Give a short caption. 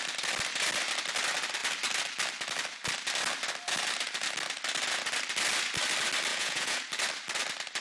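Fireworks going off on the ground in a dense, unbroken stream of rapid cracks and pops.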